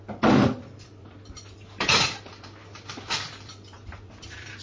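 Kitchen clatter of dishes and utensils being handled: two loud knocks about half a second and two seconds in, with lighter clinks between, over a low steady hum.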